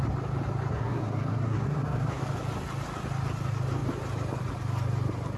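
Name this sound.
motorcycle engine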